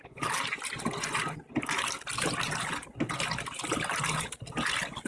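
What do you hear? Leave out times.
Electrolux LTM15 15 kg top-load washing machine agitating a double blanket at medium water level: water sloshing and splashing in quick, regular surges as the agitator swings back and forth.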